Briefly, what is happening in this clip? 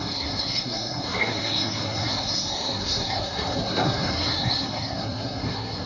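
Crawler bulldozer working: its steel tracks squeal and clank over the steady run of the diesel engine.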